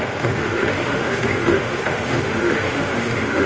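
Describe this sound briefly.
Legare circular sock knitting machine being hand-cranked, its needles clattering steadily with a light rhythmic swell as the cylinder turns and knits rows of a sock.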